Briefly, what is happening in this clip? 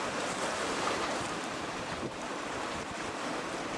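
Surf breaking on a river-mouth bar.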